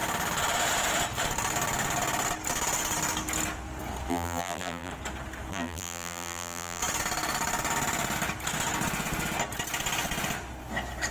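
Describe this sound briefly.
Hydraulic breaker on a Komatsu PC78US excavator hammering rapidly into asphalt road surface. It stops briefly a few times as the chisel is repositioned, leaving the excavator's diesel engine humming alone.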